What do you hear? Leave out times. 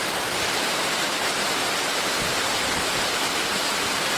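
Shallow stream running steadily over stones and pebbles: an even, unbroken rush of water.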